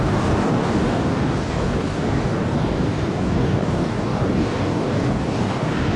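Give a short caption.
Steady rush of wind and sea water from a small boat under way, with wind buffeting the microphone.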